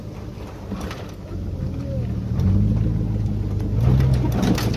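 Pickup truck driving, its engine and road noise heard from the open truck bed as a steady low rumble that grows louder about halfway through, with a few knocks near the end.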